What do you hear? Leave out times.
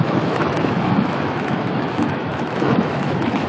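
Steady rushing of wind and water with small crackles scattered through it.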